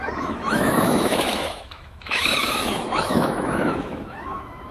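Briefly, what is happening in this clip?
Traxxas E-Revo 2 electric RC monster truck driving hard over gravel and grass. Its motor whine rises and falls repeatedly with the throttle over the noise of the tyres on the gravel.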